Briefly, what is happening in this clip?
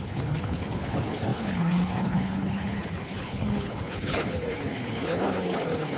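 Rally car engine revving hard on a gravel stage, its pitch climbing and falling repeatedly with gear changes and lifts off the throttle.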